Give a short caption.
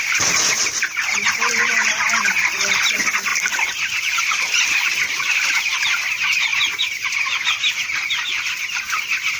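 A large flock of young broiler chickens peeping continuously, many high-pitched calls overlapping into a steady chorus.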